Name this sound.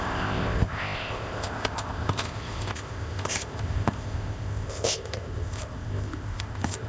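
engine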